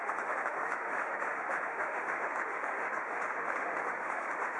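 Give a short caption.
Audience applauding steadily.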